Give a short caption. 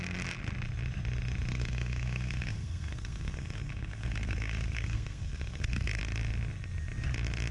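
Motorcycle engine revving hard at speed, its pitch climbing again and again as it pulls through the gears, with wind rushing over the microphone.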